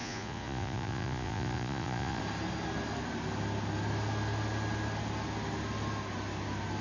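SDLG wheel loader's diesel engine running steadily under load as the machine drives up to a dump truck and raises its bucket of soil. The engine note grows a little louder about half a second in.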